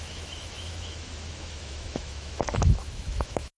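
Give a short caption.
Low rumble of wind and handling on a small camera microphone, with a few sharp clicks and knocks as the camera is moved about.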